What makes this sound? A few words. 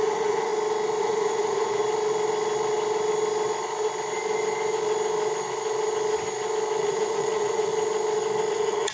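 stand mixer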